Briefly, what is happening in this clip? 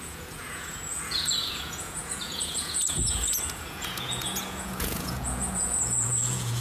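AA batteries being pressed into a plastic four-cell battery holder: a series of sharp clicks and snaps as the cells go in against the metal spring contacts. Small birds chirp throughout.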